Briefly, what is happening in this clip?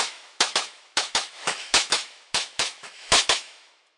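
A shot-timer start beep.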